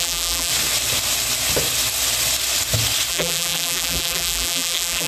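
Meat, onion and tomato sizzling steadily in a frying pan, with a few soft knocks as cubes of squash drop in among them.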